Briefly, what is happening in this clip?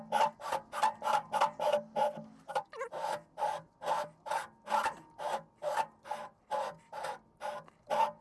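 A lathe cutting tool scrapes a firing-ring groove into a cast-iron Mack E9 V8 exhaust manifold as the chuck is worked round by hand.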